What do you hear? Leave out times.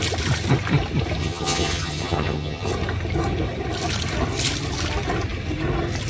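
Small waves lapping and splashing irregularly at the lake shore, over a low steady rumble.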